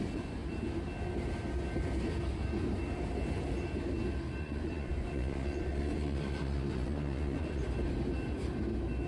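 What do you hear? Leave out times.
Freight cars of a long train rolling past at close range: a steady low rumble with wheels clacking over the rail joints.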